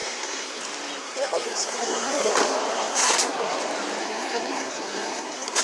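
Clothing rustling and rubbing against a phone's microphone as it is carried against a jacket, over steady outdoor background noise. There are a few brief scuffs, the loudest about three seconds in.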